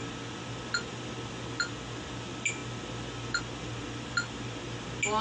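Metronome app on a phone clicking steadily at about 70 beats a minute, with a higher accented click on every third beat. Near the end, upright piano notes begin.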